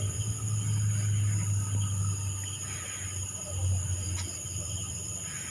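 Crickets trilling steadily, with a low rumble in two stretches of a couple of seconds each.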